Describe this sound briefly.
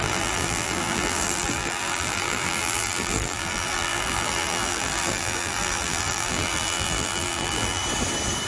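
Casa C-295W's two Pratt & Whitney PW127G turboprop engines running on the ground after start, propellers turning: a steady, loud rush with high turbine whines that drift slightly in pitch.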